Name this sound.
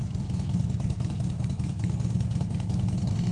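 motorcycle engine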